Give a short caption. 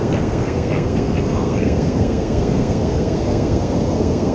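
Ocean surf breaking and washing up a sandy beach: a steady, unbroken rush of noise.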